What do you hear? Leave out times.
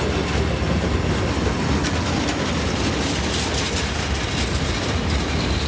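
Empty stanchion timber wagons of a freight train rolling past close by, wheels clicking steadily over the rail joints under a continuous rumble.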